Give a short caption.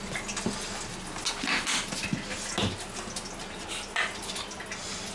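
Sauce squeezed from plastic squeeze bottles of mayonnaise and ketchup.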